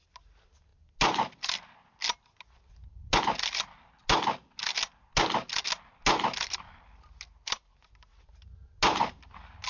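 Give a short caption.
Rock Island All Gen 12-gauge pump-action shotgun being loaded by hand: sharp metallic clicks as shells are pushed one after another into the tube magazine, coming in clusters with pauses between them.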